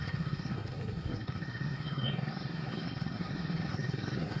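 A vehicle engine running steadily under way, with a fast, even low throb.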